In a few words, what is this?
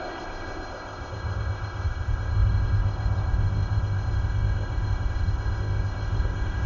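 diesel train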